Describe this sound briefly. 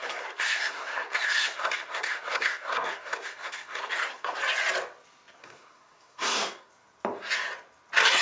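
Hand scraper drawn over a wooden desk top in repeated strokes, peeling off an old, thin lacquer finish.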